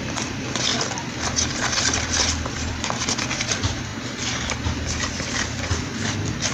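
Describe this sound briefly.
Small plastic spoon stirring thick paste in a tub: irregular soft scrapes, clicks and squelches as it works through the paste and against the sides.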